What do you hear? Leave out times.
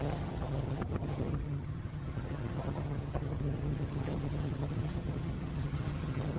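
Steady low rumble and rush of wind buffeting the microphone while the car drives along a snow-covered road.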